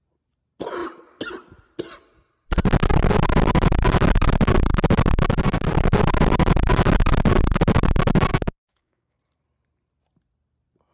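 A man coughs three times in quick succession after a drag of smoke. Then an extremely loud, clipped, distorted blast of noise runs for about six seconds and cuts off suddenly.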